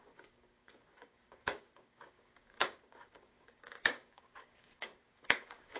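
Stiff clear plastic clamshell packaging clicking and snapping as a hand presses and pries at it on a wooden desk: about half a dozen sharp clicks with fainter ticks between, the loudest about two and a half and three and a half seconds in.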